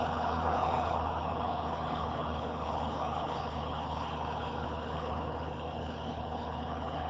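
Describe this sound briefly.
The Mercedes-Benz diesel engine of a PistenBully 600W Polar snow groomer runs steadily as the machine climbs away up the slope. Its deep drone slowly fades.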